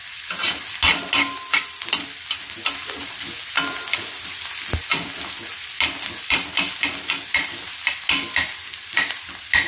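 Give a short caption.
Chopped onions sizzling in oil on a flat tawa, with a spatula scraping and tapping against the pan in quick, irregular strokes.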